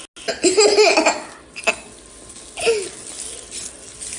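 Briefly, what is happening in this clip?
A toddler laughing and giggling in short bursts.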